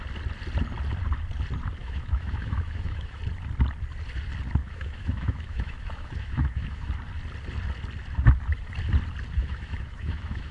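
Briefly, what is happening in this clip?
Water sloshing and lapping against a stand-up paddleboard as it is paddled through choppy sea, with a steady low rumble of wind on the board-mounted camera's microphone and scattered short splashes.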